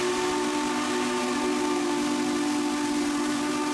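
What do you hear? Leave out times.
Chime steam whistle of a 2-8-2 Mikado steam locomotive, No. 30, sounding a chord.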